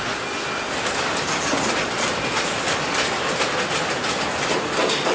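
Car assembly plant floor noise: a steady, dense clatter of machinery with many rapid clicks and knocks.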